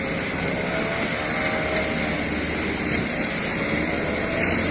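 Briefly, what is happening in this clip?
Engine of a small outrigger fishing boat running at sea, its pitch rising and falling again and again as it rides the waves, over a steady hiss of wind and water.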